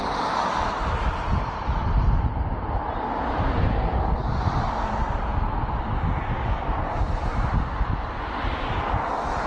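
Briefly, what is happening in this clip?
A freight train of loaded ballast wagons rolling past, a steady rumble.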